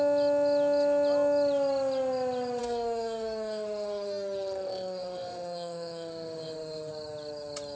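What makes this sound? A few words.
siren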